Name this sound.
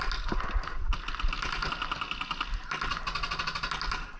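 paintball gun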